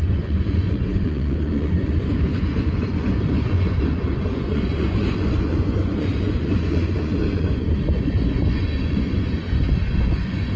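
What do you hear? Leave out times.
Freight train cars (tank cars and covered hoppers) rolling past, their steel wheels rumbling on the rails in a steady, continuous noise.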